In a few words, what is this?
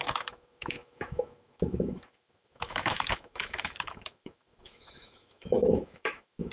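piping bag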